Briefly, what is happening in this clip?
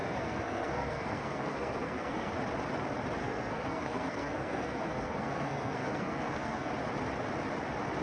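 Kadıoğlu 180ED walnut hulling machine running: green walnuts churning in its wet drum under a water spray make a steady rushing, sloshing noise.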